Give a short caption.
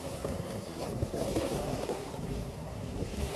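Sea waves washing against a rocky seawall, with wind buffeting the microphone.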